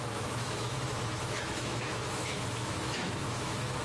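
Steady kitchen noise: a low hum and an even hiss, with a few light clicks as wooden spatulas turn food in a nonstick roasting pan.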